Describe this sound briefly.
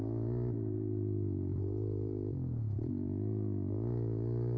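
Kawasaki KLX110 pit bike's small single-cylinder four-stroke engine being ridden hard, revving up and dropping back again and again as the throttle is worked and it shifts.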